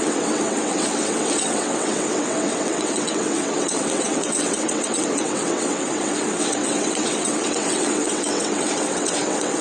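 Scattered light clicks and clinks from the bangles on her wrists as her hands roll and press chhana dough between the palms, over a steady low background hum.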